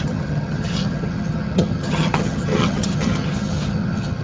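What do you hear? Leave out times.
Plastic salad-kit bag crinkling in short bursts as it is handled and shaken, over a steady low hum.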